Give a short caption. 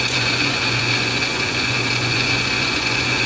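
Scissor-style cat nail clippers snipping a cat's claws: a few sharp, irregularly spaced clicks over a faint steady hum.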